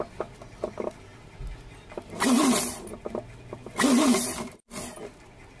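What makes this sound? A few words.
sewing machine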